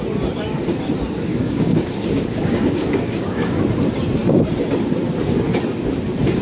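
Electric multiple-unit suburban local train running past on the rails, a steady rumble of wheels and coaches with some clatter over the track.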